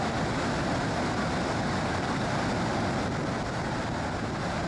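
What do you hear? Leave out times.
Jog Falls in heavy monsoon flow: a loud, steady rush of a large volume of water plunging over the cliffs.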